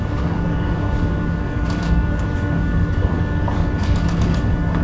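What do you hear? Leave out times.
Open-air ambience: a steady low rumble with faint constant hums, and a few light clicks scattered through it.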